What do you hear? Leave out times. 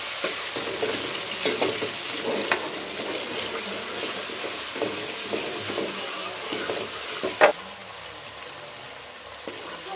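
Chopped tomatoes sizzling in hot oil with browned onions in an aluminium karahi as the tadka for kadhi fries, a metal ladle scraping and stirring them. The sizzle is loudest just as the tomatoes go in and dies down steadily.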